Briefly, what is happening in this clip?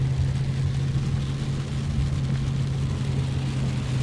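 Heavy rain on a moving car and tyre noise on the wet road, heard from inside the cabin.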